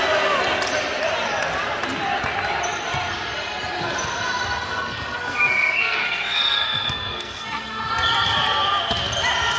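Volleyball being played in a large echoing gym: players' and spectators' voices, short high squeaks of shoes on the hardwood court, and a few sharp ball hits, the loudest near the end as the ball is served.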